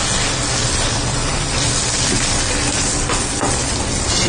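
Chicken curry with curd and spice masala sizzling in a pan while a wooden spatula stirs it, a steady hiss with a few light knocks and scrapes of the spatula against the pan near the end.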